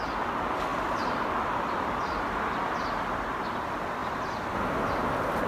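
Small birds chirping, short falling chirps repeating about once a second, over a steady outdoor background rush.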